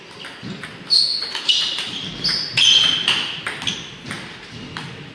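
Table tennis rally: the plastic ball cracks off the rubber bats and bounces on the tabletop. After a few soft ticks, a quick run of sharp hits starts about half a second in, each with a short high ring, at roughly two to three hits a second.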